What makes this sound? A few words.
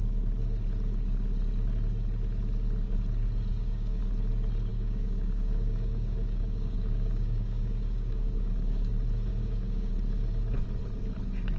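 boat engine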